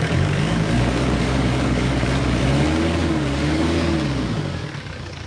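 Diesel engine idling steadily, heard close up in the engine bay. Its sound drops in level about four and a half seconds in.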